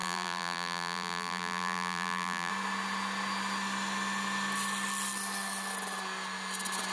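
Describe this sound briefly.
Ridgid 18V cordless orbital sander running steadily at its highest speed setting (6), with a wood block held against the spinning sanding pad to flatten its rounded end.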